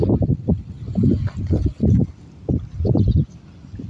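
Gusty wind buffeting the microphone in short, irregular bursts.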